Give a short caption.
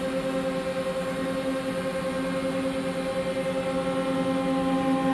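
1997 Makino A55 horizontal machining center standing powered up but idle, no program running: a steady machine hum with several steady tones.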